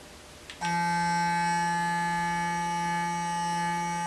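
Clarisonic sonic face brush with a foundation brush head switched on with a faint click about a second in, then running with a steady electric hum and a thin whine above it.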